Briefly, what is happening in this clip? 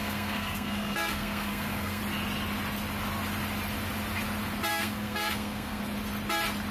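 Inside the cabin of an intercity bus at cruising speed: the engine and road noise keep up a steady hum. Short horn toots sound over it.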